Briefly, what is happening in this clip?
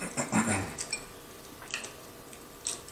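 Close-miked eating sounds.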